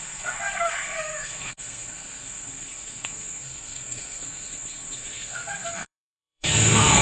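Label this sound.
rooster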